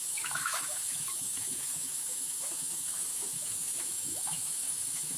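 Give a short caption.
A steel plane blade being rubbed back and forth on a wet sintered diamond sharpening plate to flatten its back: a faint steady scraping under a constant hiss.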